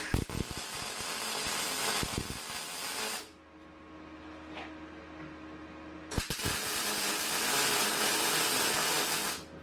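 MIG welder (Mastroweld MIG-250MI) laying two short welds on square steel tubing. Each weld starts with sharp pops as the arc strikes, then a steady crackling hiss that runs for about three seconds and cuts off.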